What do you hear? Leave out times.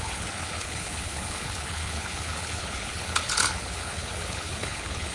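Tuna and potato curry sizzling steadily in an enamelled cast-iron pot on the stove.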